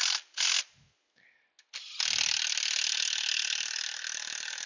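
Cordless power ratchet spinning AC compressor mounting bolts in: two short whirring bursts at the start, then a steady run of about three seconds from about two seconds in, snugging the bolts before they are torqued.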